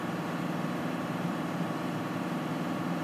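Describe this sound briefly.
Steady, unbroken drone of running engine-room machinery aboard a ship, with no distinct knocks or strikes over it.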